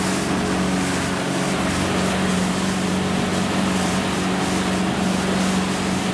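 Boat's outboard motor running steadily under way, a constant even hum, with the rush of water from the churning wake.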